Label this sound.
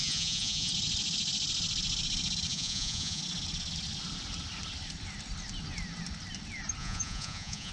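cicadas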